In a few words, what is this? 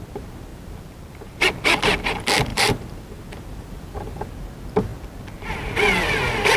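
cordless drill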